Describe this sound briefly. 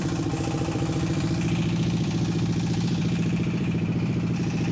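Inboard diesel engine of a wooden river trawler running steadily at cruising speed, a fast even chugging.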